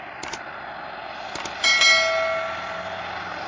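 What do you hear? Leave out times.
Single-engine propeller floatplane landing on water: engine and propeller running.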